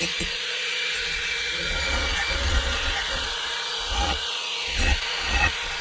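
4-inch angle grinder running under load against the end of a steel pipe: a steady motor whine over a harsh grinding hiss, the grinding note sagging in pitch about three and a half seconds in. The grinder is shaping a curved radius into the pipe end so it sits flush on another pipe for welding.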